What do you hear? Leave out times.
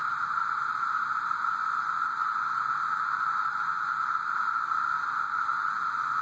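Chorus of cicadas in the trees: a steady, unbroken buzzing drone at one high pitch that neither rises nor falls.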